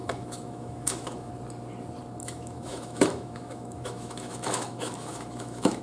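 Baked crab shell being broken and picked apart by hand: about five short, sharp cracks and snaps spread out, the loudest about two and a half seconds in, over a faint steady hum.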